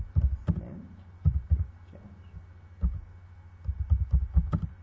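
Typing on a computer keyboard: irregular runs of keystroke taps with short pauses between them, over a low steady hum.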